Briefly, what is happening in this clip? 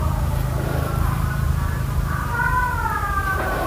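A cat meowing faintly: two long, drawn-out calls that fall in pitch.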